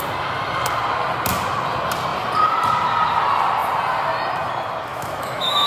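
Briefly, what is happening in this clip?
Volleyball being hit during a rally in a gymnasium: sharp smacks of ball contact.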